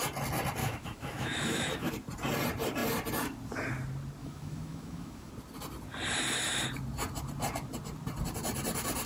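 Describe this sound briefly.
Graphite pencil scratching and shading on drawing paper in faint, irregular strokes.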